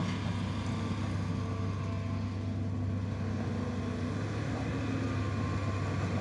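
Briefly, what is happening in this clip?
Hitachi long-reach excavator's diesel engine running steadily while the machine works its boom and bucket.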